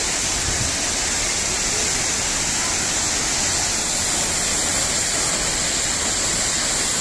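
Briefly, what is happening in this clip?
Kapuzbaşı waterfalls pouring down a cliff into a rocky stream: a steady, loud rush of falling water with no breaks.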